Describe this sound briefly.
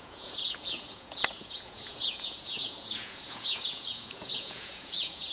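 Songbirds singing without a break, a quick stream of high chirping notes that mostly slide downward.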